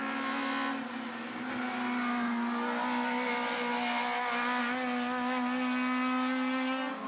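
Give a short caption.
1300 cc four-cylinder Lada and Samara touring cars racing on a wet track, engines revving up and falling back through gear changes as they pass, over the hiss of tyre spray. The engine note jumps abruptly a few times between passes.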